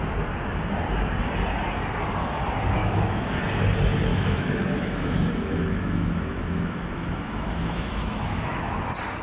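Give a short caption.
Light road traffic on a wide city avenue: a steady rush of passing cars.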